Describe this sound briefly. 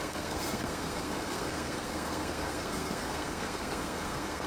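Handling of a rubber skimmer gasket against a plastic faceplate as it is worked around the opening: a few sharp clicks and taps.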